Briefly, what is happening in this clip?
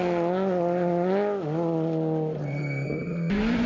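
Peugeot 208 R2 rally car's naturally aspirated four-cylinder engine revving hard over several passes, its pitch climbing and dropping again and again through gear changes and lifts. Loose gravel and tyre noise as the car slides through the corners.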